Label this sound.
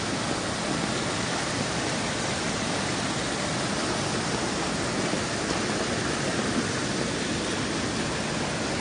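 stream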